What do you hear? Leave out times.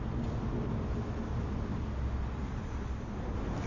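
Steady rumble of road traffic on the overhead highway bridges, mixed with low wind noise on the microphone.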